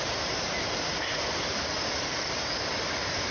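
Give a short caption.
Steady rushing of a muddy, flash-flooded stream.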